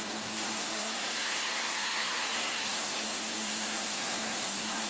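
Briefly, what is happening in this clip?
Electric concrete scarifier running as it is pushed across the floor, its cutter drum scraping off an epoxy coating. It makes a steady motor hum under a loud, even scraping noise.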